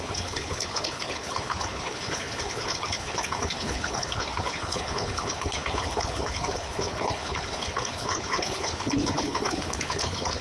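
Red fox eating raw egg from an enamel bowl: faint, irregular small clicks of lapping and licking.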